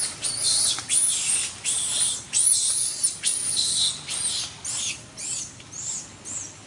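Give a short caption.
A series of shrill, very high-pitched animal calls: one long call first.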